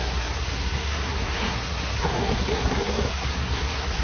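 A low, steady rumble, with a faint, brief tone a little past the middle.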